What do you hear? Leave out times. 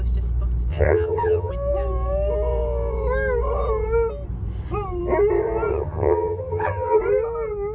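An Alaskan malamute howling over and over in the cabin of a camper van, long wavering howls one after another, worked up by something spotted out of the window.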